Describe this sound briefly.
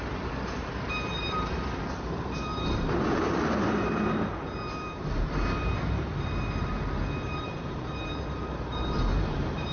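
Heavy diesel truck moving slowly, its engine running low and steady.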